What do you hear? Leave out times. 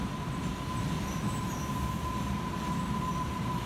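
MBTA Green Line light-rail train running through an underground station with a low rumble.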